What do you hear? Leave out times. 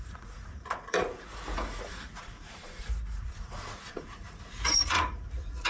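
Scattered knocks and rubbing from gear being handled on a small plastic boat.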